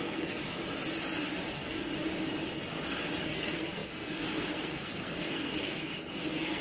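Indian Railways freight train of covered goods wagons rolling past close by: a steady rumble of steel wheels on rail that swells and fades in a regular beat as the wagons go by.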